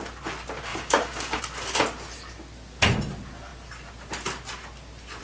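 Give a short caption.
Knife carving into a whole smoked turkey: scattered small clicks and scrapes of the blade through the skin and against the pan.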